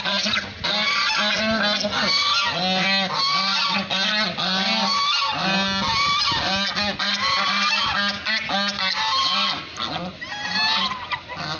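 Several white domestic geese honking over and over, their calls overlapping, with a short lull about nine and a half seconds in.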